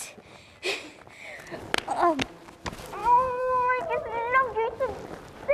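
A person's voice making drawn-out, wordless sounds, the longest held at a steady pitch for over a second. There are three sharp knocks, about a second apart, before it.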